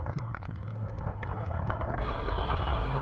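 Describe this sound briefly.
Motorcycle engine pulling through the gears.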